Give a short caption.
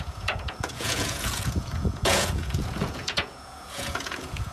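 Lumps of coal clattering and a shovel scraping through a heap of coal as a bucket is filled.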